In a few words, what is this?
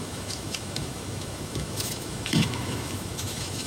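glue bottle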